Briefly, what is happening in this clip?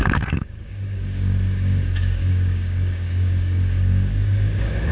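A car on a workshop test lane with machinery running.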